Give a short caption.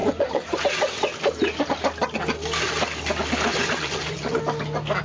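Chickens clucking close by, mixed with water splashing and sloshing as plates are washed and rinsed by hand.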